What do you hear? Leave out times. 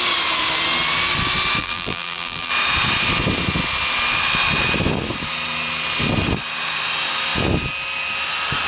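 Electric drill spinning a sanding pad against a plastic headlight lens, a steady motor whine that sags in pitch briefly when the pad is pressed.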